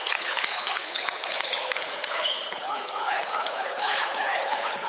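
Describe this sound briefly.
Basketball game on an indoor hardwood court: the ball bouncing and striking the floor again and again, under players' shouts and spectators' chatter in an echoing sports hall.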